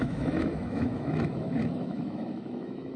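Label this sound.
dragster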